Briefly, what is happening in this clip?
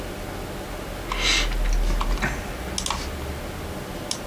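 Computer mouse clicks and keyboard key presses.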